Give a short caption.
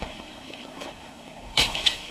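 Dead branches snapping and cracking as they are broken off fallen deadwood, with crunching steps in snow between.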